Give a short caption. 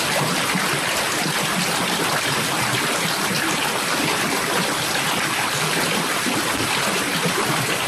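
Small waterfall pouring into a shallow pool and splashing over bamboo poles.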